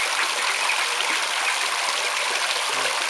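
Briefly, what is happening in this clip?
Shower spray falling steadily onto the water of a plastic kiddie pool, a constant hiss of drops splashing on the surface.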